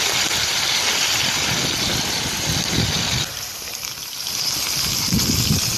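Bacon and eggs sizzling in a small frying pan over a wood campfire, a steady hiss. The sizzle changes abruptly about halfway through, and low rumbles come in near the end.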